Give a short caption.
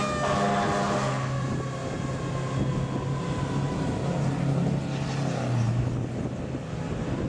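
Fire engine responding.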